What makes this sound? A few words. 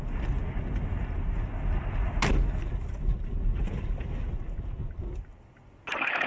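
engine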